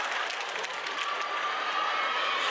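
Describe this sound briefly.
Theatre audience applauding and cheering, a dense clatter of clapping.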